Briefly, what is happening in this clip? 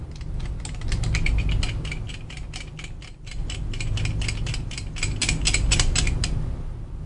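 Small plastic-and-metal clicks and ratcheting ticks as a microphone clip and its thumbscrew are worked onto a slotted metal mounting bar by hand.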